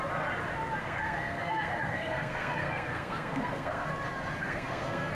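Indistinct talking in the background throughout, too unclear to make out words.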